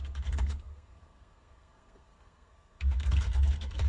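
Computer keyboard typing in two quick runs of keystrokes: one at the start, then a pause of about two seconds, then another run starting about three seconds in.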